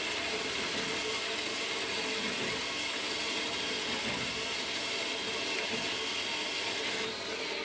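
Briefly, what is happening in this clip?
A belt grinder runs with a steel sword blade pressed against the abrasive belt.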